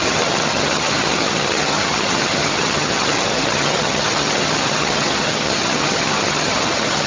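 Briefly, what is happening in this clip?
Double waterfall, two falls plunging into a rocky pool with water rushing over boulders below: a steady, unbroken rush of falling water.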